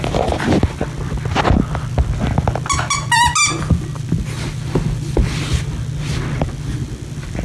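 Rottweiler puppy playing with a toy on carpet: scuffles and knocks, with a quick run of short high squeaks about two and a half seconds in.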